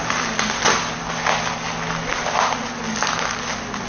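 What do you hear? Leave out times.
Plastic bubble-wrap packaging crinkling and crackling as it is pulled and unwrapped by hand, with scattered sharp crackles.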